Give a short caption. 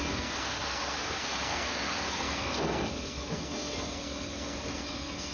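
Automatic case erector and carton sealing machine running: a steady hum with several held tones, overlaid by shifting hiss and occasional clicks from its air-cylinder carton-forming and taping actions.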